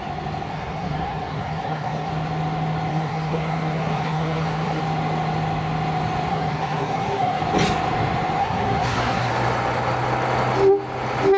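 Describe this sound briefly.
Redhen diesel railcar's engine running as it moves along the track.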